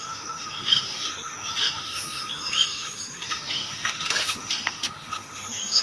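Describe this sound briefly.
Many small birds chirping continuously outdoors, with a steady faint high tone beneath.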